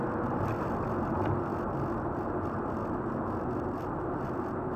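Steady road and engine noise inside a car's cabin cruising at highway speed, with a faint even hum under it.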